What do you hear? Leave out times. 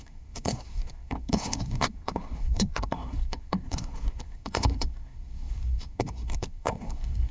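Kinetic sand being cut and crumbled in a clear container.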